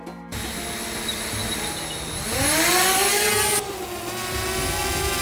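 DJI Spark quadcopter drone's motors and propellers spinning up for takeoff: a rising whine about two and a half seconds in, with a loud rush of air for about a second, settling into a steady hovering buzz.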